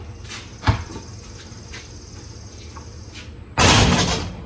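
Basketball bouncing on a concrete slab: two sharp thumps early on, about a second apart. About three and a half seconds in there is a louder half-second burst of noise, followed by another thump near the end.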